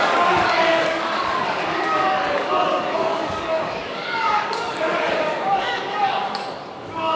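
Several voices shouting over one another from around a fight cage, typical of cornermen and spectators calling to grappling fighters, with a couple of sharp knocks about four and a half and about six and a half seconds in.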